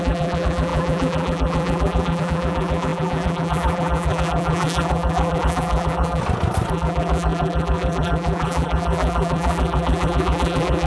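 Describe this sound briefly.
Công nông farm truck's single-cylinder diesel engine chugging with rapid, even firing pulses as the truck moves slowly, laden with soil.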